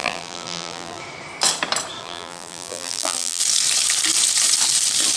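A few sharp clinks and knocks, then from about two and a half seconds in chopped onions sizzling loudly in hot oil in a frying pan while they are stirred.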